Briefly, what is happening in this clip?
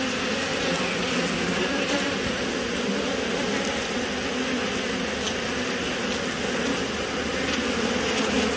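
A mass of honeybees buzzing close by: a steady, unbroken hum of many wingbeats.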